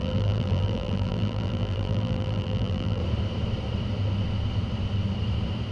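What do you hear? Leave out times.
Boeing 737 cockpit noise through the takeoff roll, liftoff and initial climb: jet engines at takeoff power with a deep steady rumble, rushing air and a steady high whine.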